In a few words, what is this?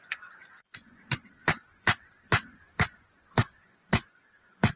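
wood chopping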